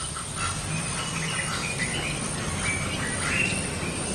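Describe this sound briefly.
Birds calling quietly in the background.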